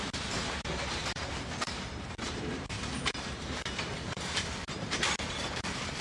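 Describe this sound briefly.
Freight train tank cars rolling past.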